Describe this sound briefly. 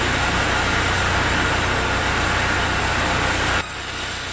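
Large sawmill band saw running steadily as timber is fed through the blade.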